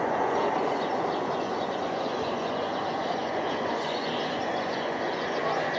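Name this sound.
jet airliner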